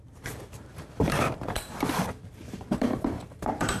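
Infant car seat base being fitted to a vehicle seat: scattered sharp plastic and metal clicks and knocks as its LATCH connectors are hooked onto the seat's latch bars, with handling rustle between them.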